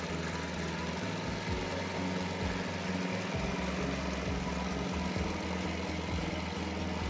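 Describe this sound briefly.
Small engine of a two-wheel walking tractor running steadily under load as it pulls a harrow through a flooded rice paddy.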